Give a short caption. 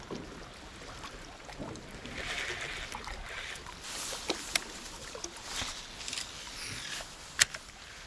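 River water flowing and lapping against the rocks of the bank, with a few sharp clicks from handling the baitcasting reel.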